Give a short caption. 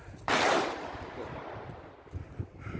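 Gunshots at an outdoor shooting range.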